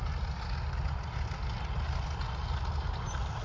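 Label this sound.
aircraft engine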